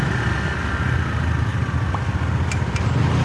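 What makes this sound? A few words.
bus horn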